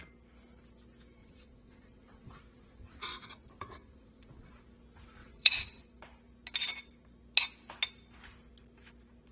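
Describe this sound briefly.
Metal spoon clinking against plates as scrambled eggs are scooped onto a flour tortilla.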